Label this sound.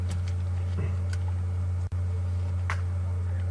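leopard chewing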